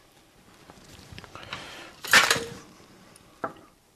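Side cutters snipping a component lead on a perfboard: one sharp metallic snip about two seconds in, with a few lighter clicks and taps around it.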